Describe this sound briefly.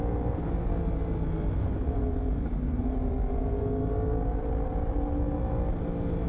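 2021 Yamaha R1's crossplane inline-four, fitted with a loud aftermarket exhaust, running under way at road speed.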